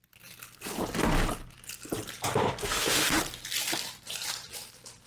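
Cardboard box and packaging being handled as an RC truck is pulled out, with a run of rustling and scraping noises and a thunk about a second in.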